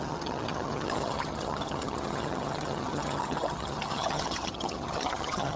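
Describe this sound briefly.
Mountain river rushing steadily in the rain.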